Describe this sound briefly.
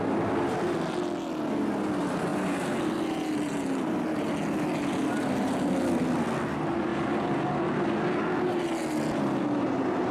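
Engines of a pack of race trucks running at racing speed on a paved oval. The engine note repeatedly falls and rises again in long swells.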